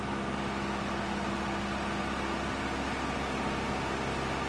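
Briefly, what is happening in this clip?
Aircraft engine running steadily: an even, unchanging hum with several held tones.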